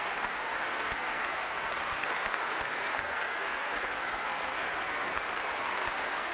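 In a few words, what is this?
applause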